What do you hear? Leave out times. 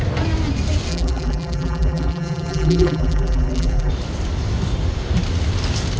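Street traffic: a steady low rumble of passing vehicles.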